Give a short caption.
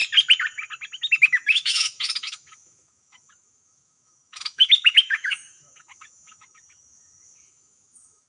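Nok dok taeng songbird singing rapid, warbling phrases in five loud bursts.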